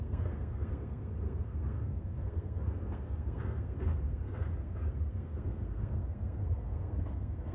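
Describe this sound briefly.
Freight train of oil tank cars rolling steadily across a steel truss bridge: a continuous low rumble with many irregular clicks and clacks of wheels over rail joints.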